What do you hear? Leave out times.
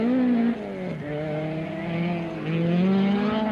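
Rally car engine revving hard through the bends and gear changes, its pitch rising and falling again and again.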